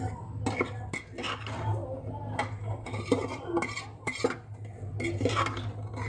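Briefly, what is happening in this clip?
Metal ladle scraping and clinking against the sides and bottom of an aluminium pressure cooker as chopped ridge gourd is stirred and fried in masala, in repeated irregular strokes.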